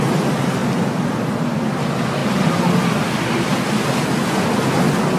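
Steady wash of small waves against shoreline rocks, with some wind on the microphone.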